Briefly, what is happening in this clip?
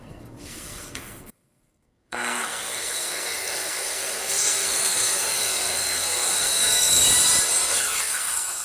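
Makita circular saw riding a guide rail through a small block of wood. Faint handling sounds come first.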